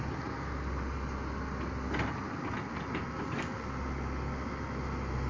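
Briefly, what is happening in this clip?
Komatsu PC130 hydraulic excavator's diesel engine running steadily under working load as the machine digs.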